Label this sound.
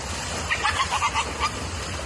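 dog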